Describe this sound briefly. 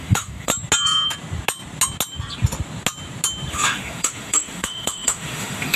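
Small hammer tapping on a stainless steel exhaust whistle tip.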